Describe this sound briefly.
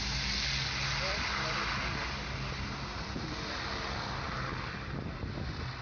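Avro Lancaster's four Rolls-Royce Merlin V12 piston engines at takeoff power through the takeoff roll.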